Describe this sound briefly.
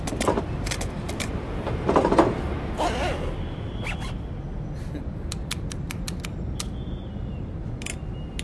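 A rapid, irregular series of sharp clicks and snaps, some in quick clusters.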